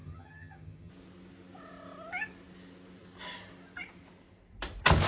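A black cat meowing twice, two quiet bending calls about two seconds apart, over a faint steady hum. A sudden loud burst comes near the end.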